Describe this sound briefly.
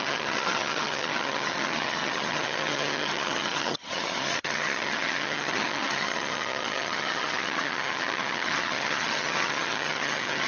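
Stationary steam engines running in an engine hall.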